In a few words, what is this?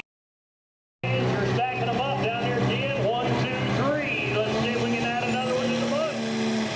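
diesel truck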